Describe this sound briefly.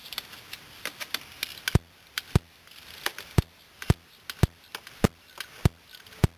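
Socket ratchet clicking as a bolt is turned on the cylinder head of a Yamaha Badger YFM80 engine.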